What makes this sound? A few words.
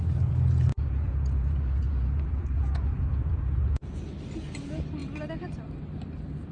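wind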